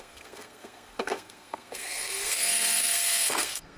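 Cordless drill boring a hole through 3-inch PVC pipe: the motor winds up over about half a second, runs steady for about a second and a half, and stops shortly before the end. A couple of light knocks come about a second in.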